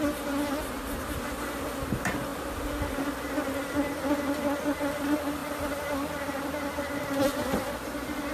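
A mass of Africanized honey bees buzzing around hives being smoked: a steady low hum with a higher overtone. There is one sharp click about one and a half seconds in.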